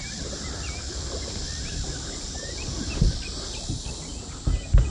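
Birds calling: a string of short, curling chirps repeated every second or so, over a steady high hiss of insects. A couple of low thumps come near the end.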